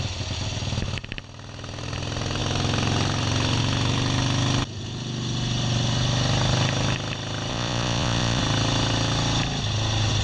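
Motorcycle engine running at road speed, its pitch climbing steadily between a few sudden breaks, about one and four and a half seconds in.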